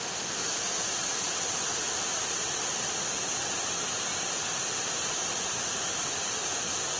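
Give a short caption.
Waterfall pouring in thin sheets down a rock face and splashing into a pool below, a steady, unbroken rush of water.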